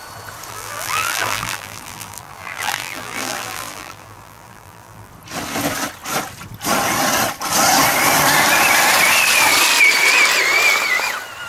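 Electric radio-controlled Traxxas Summit truck driving into and through a river: its drivetrain whines, rising briefly as it goes down the bank, while water splashes and sloshes around the wheels. From about seven and a half seconds in, the splashing and a wavering whine grow loud and continuous.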